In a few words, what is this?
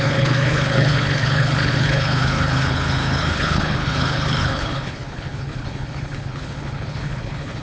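motorcycle engine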